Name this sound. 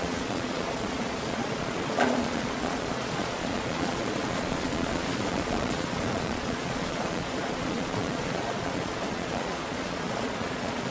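rain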